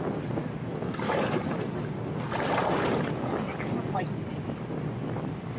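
Wind buffeting a phone's microphone outdoors at the water's edge, a rough rushing noise that swells and eases, with faint voices underneath.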